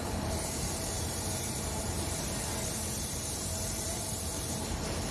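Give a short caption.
Edge-rolling machine running steadily as it works the rim of a large sheet-steel cylinder: a continuous mechanical hum with a constant whine and hiss.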